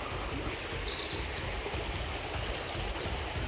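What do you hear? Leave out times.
Shallow river running over rocks: a steady rushing wash of water.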